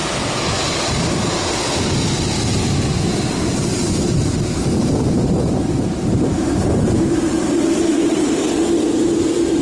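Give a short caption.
Airliner passing close by with its engines running loud and steady.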